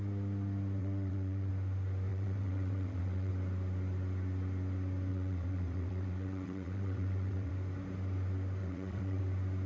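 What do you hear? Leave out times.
Steady cabin drone of a de Havilland Canada DHC-6 Twin Otter's two turboprop engines and propellers.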